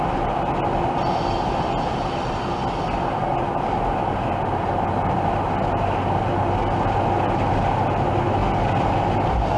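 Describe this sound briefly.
C5 Corvette cruising at highway speed, heard from inside the cabin: a steady mix of tyre and road noise with a low engine hum.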